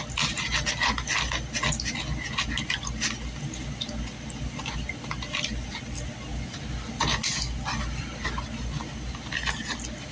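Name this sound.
liquid sloshing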